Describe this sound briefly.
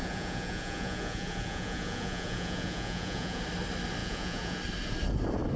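Wheel repair lathe running while cutting a wheel.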